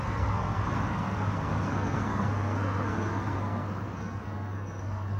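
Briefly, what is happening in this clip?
Distant refuse lorry's diesel engine running, a steady low hum under a broad noise that swells and eases, mixed with passing road traffic.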